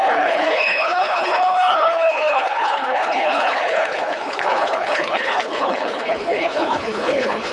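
Crowd of spectators shouting and calling out, many voices overlapping throughout.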